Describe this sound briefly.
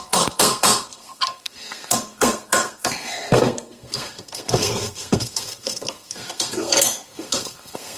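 Hand hammer striking a metal tool held against a workpiece: a rapid, uneven series of sharp metallic blows, some with a short ring. This is hammering to free stuck fasteners.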